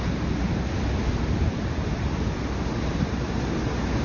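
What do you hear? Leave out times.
Ocean surf breaking on the beach with wind on the microphone, a steady wash of noise.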